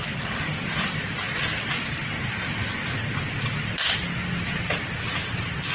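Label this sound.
plastic bag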